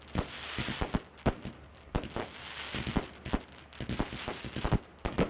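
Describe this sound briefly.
Aerial fireworks going off in rapid succession: sharp bangs and crackling bursts.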